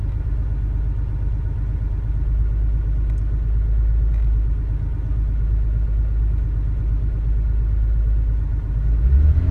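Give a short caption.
Alfa Romeo Milano V6 engine, run by a Megasquirt ECU, idling steadily as heard from inside the cabin.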